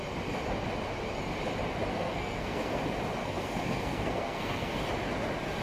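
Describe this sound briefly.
Yamagata Shinkansen train passing slowly through a station without stopping: loud rumble and clatter of its wheels on the rails.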